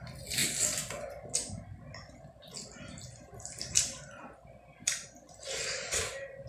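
Wet squishing of fingers mixing rice with curry on a plate, in short irregular bursts, then wet mouth sounds of eating a handful near the end.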